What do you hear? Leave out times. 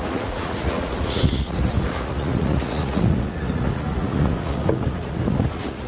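Wind buffeting the microphone: a steady, loud rushing rumble.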